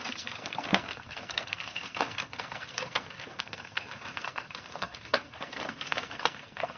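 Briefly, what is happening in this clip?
Sheep hooves clattering and shuffling on a slatted wooden pen floor: many irregular knocks and taps as the animals move about.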